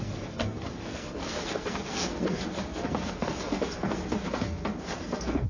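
Irregular knocks, clicks and rustling as crew in immersion suits handle and secure a boarding ladder at a ship's steel rail, over a steady rushing background. The sound cuts out briefly near the end.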